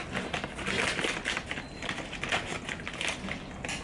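Packet of grated parmesan crinkling as it is handled, with many irregular crackles.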